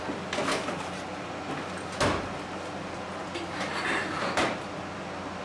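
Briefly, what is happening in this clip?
Plastic cling wrap being pulled from its box and handled over a baking pan: short rustles and crinkles with a few sharp snaps or clicks.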